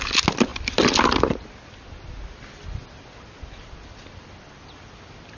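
A green plastic mesh bag being handled at the pond's edge: a quick run of clattering knocks and rustling that lasts about two seconds, then stops.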